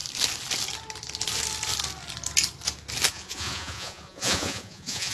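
Plastic packaging wrap crinkling and crackling as the metal parts of a ring-light phone stand are unwrapped and handled, with a louder crinkle about four and a half seconds in.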